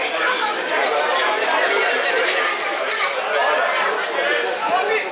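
Spectators chattering, several voices overlapping at once with no single voice standing out.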